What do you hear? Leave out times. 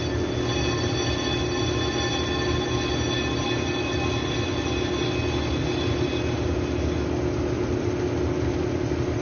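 Brake lathe turning a brake rotor disc while its cutting bit refaces the surface: a steady ringing whine made of many held tones.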